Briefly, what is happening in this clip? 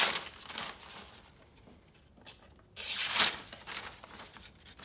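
A freshly sharpened Gerber Gator Bolo machete slicing through a sheet of yellow legal-pad paper in several quick strokes. Each stroke is a short ripping swish.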